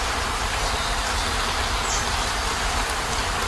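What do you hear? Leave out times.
Steady rain on a camper van's roof and windows, heard from inside, with a constant low rumble underneath.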